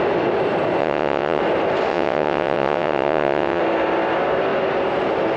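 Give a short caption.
Steady traffic noise from an airport terminal's pick-up/drop-off roadway, with shuttle buses and cars idling and moving. It is a continuous, even wash of sound with a faint hum of steady tones in it.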